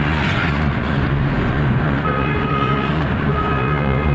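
Steady engine and road noise heard from inside a moving vehicle's cab, with a vehicle horn sounding twice in the second half, each blast a steady tone about a second long.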